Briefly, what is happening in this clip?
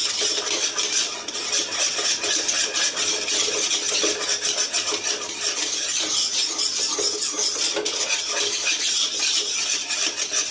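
A spatula stirring and scraping thick, reduced milk around a non-stick pan, a steady rapid rasping scrape. The milk has cooked down to a thick mass that is drying out and is kept moving so it does not burn while it turns golden.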